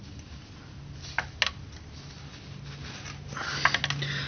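Tongue-and-groove pliers working at a tight transmission filter seal in an automatic transmission's case: two sharp metal clicks about one and a half seconds in, then a run of clicks and scraping near the end as the grip shifts on the stuck seal.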